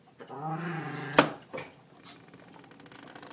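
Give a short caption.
Light taps and scuffs of a crow's feet walking over a rag rug on a tiled floor.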